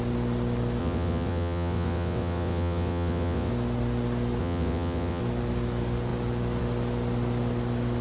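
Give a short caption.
Steady, faint electrical mains hum with a light hiss, unchanging throughout.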